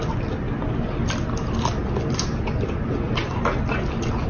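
Close-miked eating of fried chicken wings and shrimp: scattered small crunches and mouth clicks from biting and chewing, over the steady low hum of a room fan.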